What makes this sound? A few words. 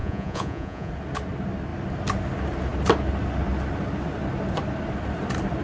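slime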